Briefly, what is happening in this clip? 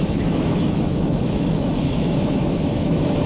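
Jet aircraft engine noise.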